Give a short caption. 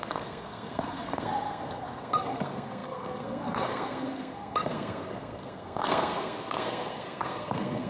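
Badminton rackets striking a shuttlecock in a singles rally.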